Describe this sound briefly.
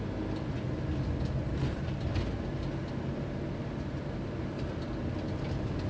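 Inside the cab of a Fiat Ducato-based motorhome on the move: steady diesel engine and road noise, with a few brief knocks from the body.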